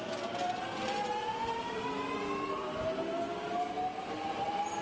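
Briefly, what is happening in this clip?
Two Hankyu 8000-series electric trains. One rolls in and brakes, its traction-motor whine falling in pitch as it slows.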